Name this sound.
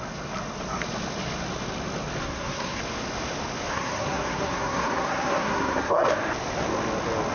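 dog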